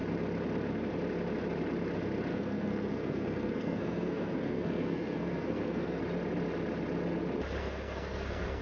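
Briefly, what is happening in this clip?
Diesel engine of a Bobcat 773 skid-steer loader running steadily, heard from inside the cab, now that its fuel pickup problem has been fixed.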